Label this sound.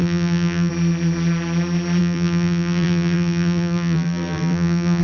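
multirotor drone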